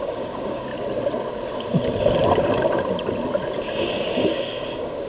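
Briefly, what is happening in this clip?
Scuba regulator breathing heard underwater.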